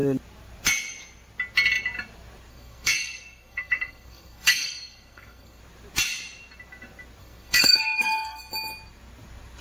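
Steel bearing races from a broken wheel-loader front wheel bearing clinking on a concrete floor as they are set down or dropped: about seven sharp metallic clinks, the last one about seven and a half seconds in ringing for about a second.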